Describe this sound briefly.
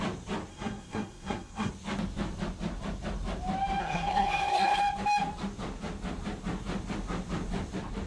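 BR Standard Class 2 2-6-0 steam locomotive 78022 working a train, its exhaust chuffing in a rapid even rhythm over a steady steam hiss.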